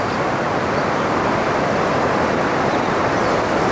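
Steady rushing of a river running over a stony riffle.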